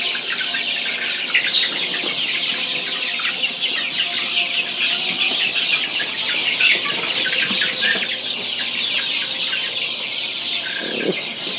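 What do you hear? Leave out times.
Dozens of young chicks peeping together in a dense, continuous chorus of high chirps, with a few louder single peeps standing out now and then.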